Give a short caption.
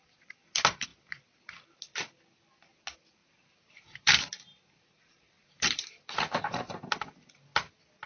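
Irregular clicks, taps and short rustles of hands handling a plastic switchboard and its wiring, like the sound of typing.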